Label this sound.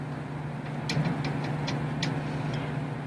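eyeshadow pan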